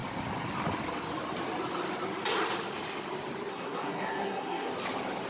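Steady background noise of a metro station ticket hall, with one sharp bang about halfway through from a fare gate's swinging barrier.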